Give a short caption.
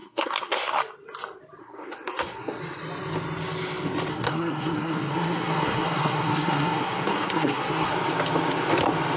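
Clicks and handling knocks on an Orpat OEH-1220 blower room heater.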